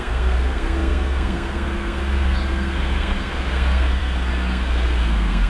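Low rumble of a vehicle going past, with a faint engine hum that builds up and fades away over about five seconds.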